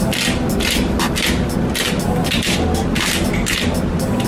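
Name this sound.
spice grinder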